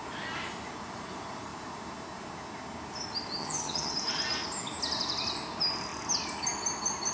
Rue Devant les Grands Moulins, Malmedy, Belgique - Morning birds, bells at 8 am.
Drone from the air conditionning, or electric?
Tech Note : SP-TFB-2 AB microphones → Sony PCM-M10.
Liège, Wallonie, België / Belgique / Belgien, 17 April 2022